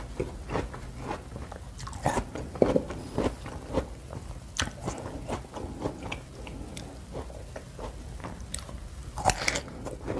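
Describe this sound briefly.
A person biting and chewing crisp, juicy wax apple (jambu air) with rujak sauce: a steady run of wet crunches.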